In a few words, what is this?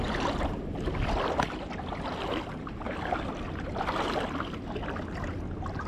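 wind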